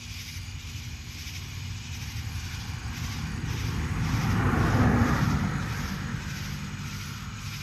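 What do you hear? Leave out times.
Night insect chorus of cicadas, a steady high-pitched pulsing.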